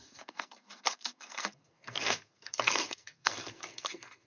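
Plastic packaging crinkling and rustling in short irregular bursts as plastic-bagged parts are handled and lifted out of a cardboard box.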